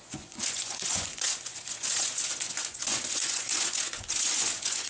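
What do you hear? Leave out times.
Shiny metallic foil gift wrap being crinkled and crumpled by small hands as a child grips and pulls at it. It crackles in irregular bursts.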